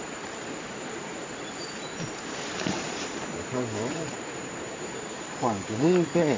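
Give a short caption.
Steady high-pitched insect drone.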